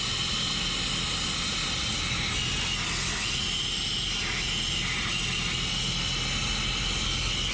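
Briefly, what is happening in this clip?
Nitrogen hissing steadily out through the refrigerant piping, with a high whistling tone and a low hum underneath. The lines are being purged with nitrogen so they don't oxidize during unbrazing.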